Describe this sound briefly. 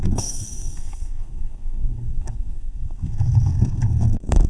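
Muffled underwater sound picked up by a camera in its waterproof housing as it is handled close to the lake bed.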